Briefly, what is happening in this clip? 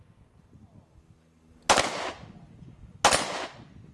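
Heckler & Koch P2000 pistol firing single shots at a practical-shooting stage. There are about fifteen sharp reports.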